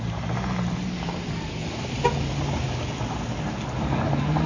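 A Toyota Avanza's engine running as the car climbs past on a rough dirt road, then a second small SUV's engine growing louder as it comes up the slope. A single sharp click about two seconds in.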